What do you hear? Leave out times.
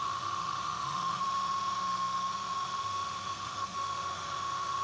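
Countertop blender motor blending bolete mushrooms and water into a spore slurry, with a steady high whine.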